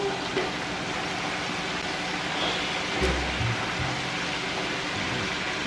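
Bacon frying in a pan on the stove, a steady sizzle.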